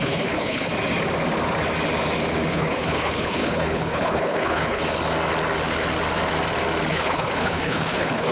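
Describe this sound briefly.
Sikorsky VH-60N WhiteHawk helicopter running loud and steady, a constant mix of rotor and turbine-engine sound.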